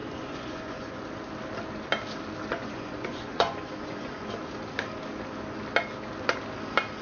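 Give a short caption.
Vegetables frying in olive oil in a pot with a steady sizzle, while a wooden spatula scrapes broccoli out of a stainless steel skillet into it, with a run of sharp taps against the pan.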